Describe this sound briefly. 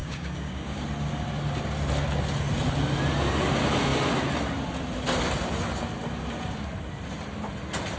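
Automated side-loader garbage truck's diesel engine running and revving up and down in several rising and falling swells, with a couple of short air-brake hisses.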